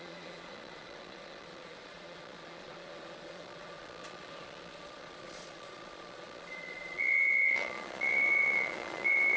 KRTC (Subway) Arena - Main Station
2009, Oct, 20th. On the Path from Arena to Main staion, Red Line